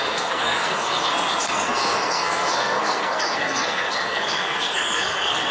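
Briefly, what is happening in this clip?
Small birds singing in the park trees: many rapid, repeated trills and chirps over a steady background hum of distant ambient noise.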